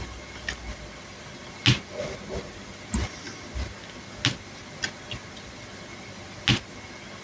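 Diamond-painting drill pen tapping small plastic resin drills onto the sticky canvas: short, sharp clicks, three louder ones a little over two seconds apart with fainter taps between.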